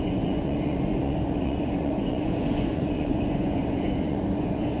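Steady low outdoor rumble with a constant hum, and faint high-pitched pulses coming and going above it.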